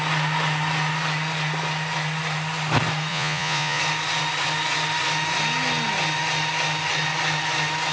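Thermomix food processor blending a smoothie at speed 10, its motor running loudly and steadily at one pitch. A single sharp click comes about three seconds in.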